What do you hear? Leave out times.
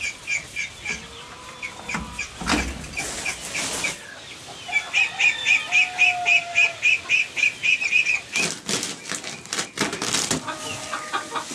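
Backyard chickens clucking.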